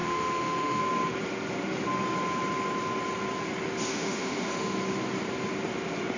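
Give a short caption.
Automatic car wash machinery running.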